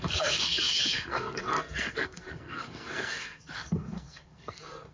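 Stifled, breathy laughter with wheezing, loudest in the first second and then dying away.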